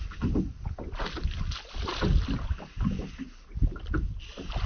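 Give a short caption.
Wind buffeting the microphone and water lapping against the hull of a bass boat, coming in irregular low gusts.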